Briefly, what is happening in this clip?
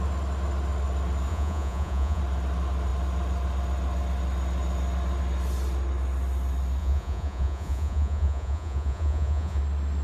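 Long Island Rail Road diesel locomotives (DE30AC/DM30AC, EMD 12-710 engines) running under load as a train of bi-level coaches departs and passes.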